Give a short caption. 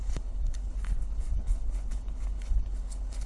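Close-up crafting sounds: scissors snipping and paper stickers being handled and peeled, in scattered short clicks and rustles.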